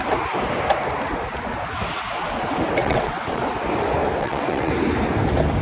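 Wind rushing over the microphone of a handlebar-mounted camera on a road bike moving at speed, with steady road noise underneath.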